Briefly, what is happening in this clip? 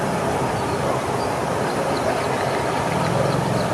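Bird chirping: a few faint chirps.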